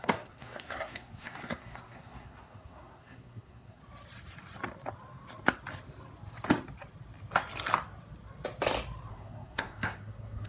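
Paper rustling as a printed sheet and an instruction manual are handled and the pages flipped, with scattered sharp clicks and knocks from items being handled in a plastic tool case.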